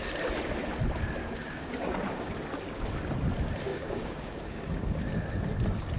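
Wind rumbling on the microphone, with small waves lapping and gurgling against breakwater rocks.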